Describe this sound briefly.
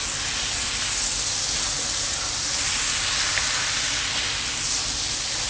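Chopped tomatoes and onion-spice masala sizzling in a hot non-stick pan while a spatula stirs them: a steady frying hiss with light scraping and stirring noise.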